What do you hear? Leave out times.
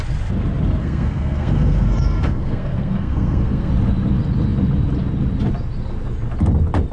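Boat engine running steadily with a low rumble, with a few sharp knocks.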